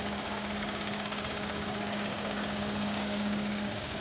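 Construction machinery running on a building site: a steady hum over a rough, continuous mechanical noise, the hum dropping out about three and a half seconds in.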